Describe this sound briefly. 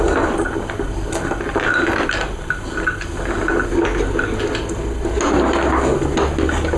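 Wooden toy tractor and trailer being pushed across wooden floorboards, its wheels rolling with light, scattered clicks and clatters.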